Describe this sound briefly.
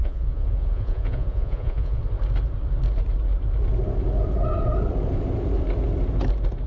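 Wind buffeting the microphone and tyre rumble from a bicycle riding along a trail, with scattered sharp clicks and rattles.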